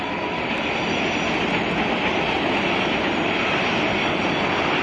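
A steam locomotive's whistle cuts off just after the start, then the locomotive keeps working steadily past with its train: a dense, steady noise of exhaust and running gear.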